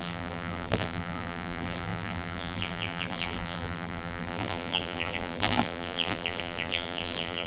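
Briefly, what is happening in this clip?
Insects chirping outdoors.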